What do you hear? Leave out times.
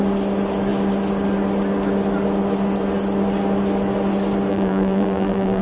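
Steady machinery hum, even and unchanging, with a few light metal clinks as a globe valve is dismantled by hand in a vise.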